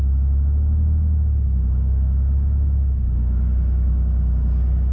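Armoured military vehicle's diesel engine running steadily as it drives, heard from on board as a deep, even drone that shifts slightly in pitch about three seconds in.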